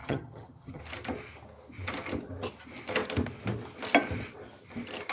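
1966 Volkswagen Beetle's 1300 air-cooled flat-four being turned over slowly by hand, clacking irregularly inside the engine. The engine caught while being cranked, and the owner suspects something is lodged in a cylinder.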